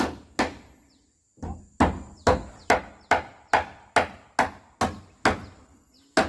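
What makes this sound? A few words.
hammer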